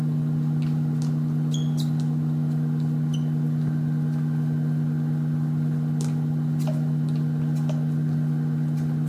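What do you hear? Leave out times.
Steady low hum of two unchanging tones.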